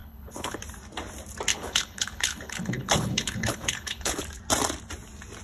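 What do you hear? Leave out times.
Footsteps crunching and shuffling on loose gravel.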